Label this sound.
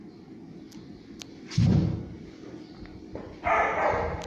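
dog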